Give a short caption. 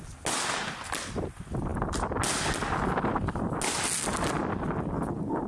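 Piromax Bloom PXB2010 firework cake (a nine-shot launcher) firing.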